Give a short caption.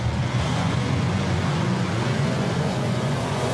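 A field of dirt-track modified race cars with V8 engines running at low speed.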